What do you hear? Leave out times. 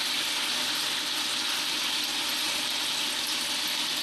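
Chicken pieces browning in oil in a frying pan: a steady sizzle, with a few faint ticks.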